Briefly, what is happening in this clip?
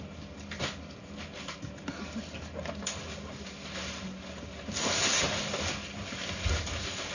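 Cardboard shipping box being opened and handled: flaps pulled open and rustling.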